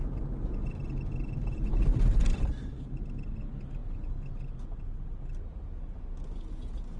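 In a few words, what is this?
police siren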